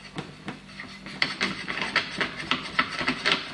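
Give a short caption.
Airgun suppressor being screwed onto the rifle's half-inch UNF muzzle thread.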